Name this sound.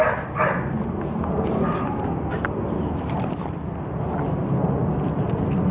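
dog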